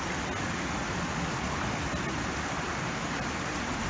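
Shallow canal water flowing, a steady even rush with no breaks.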